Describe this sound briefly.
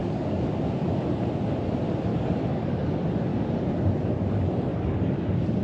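Steady rushing noise of flowing water.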